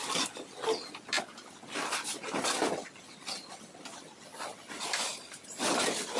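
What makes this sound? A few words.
cloth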